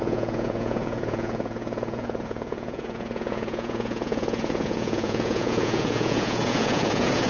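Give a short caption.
Large helicopter flying overhead.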